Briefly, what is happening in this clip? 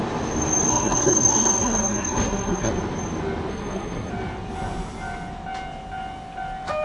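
Hankai Tramway Mo 351-type tram running on its nose-suspended (tsurikake) traction motors, with the motor growl and wheels on the rails heard from the front of the car.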